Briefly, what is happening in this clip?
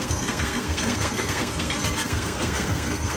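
Stone jaw crusher running, rocks cracking and grinding between its ridged jaws with a heavy rumble and a constant clatter of stone.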